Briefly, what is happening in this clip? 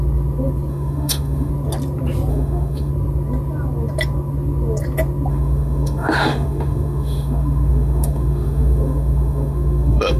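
Close-up chewing and wet mouth sounds from a man eating rice and fried fish by hand, with many small sharp clicks, over a steady low hum.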